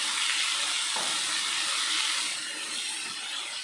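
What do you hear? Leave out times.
Chopped onions and tomatoes sizzling in hot oil in a nonstick pot while a wooden spatula stirs them.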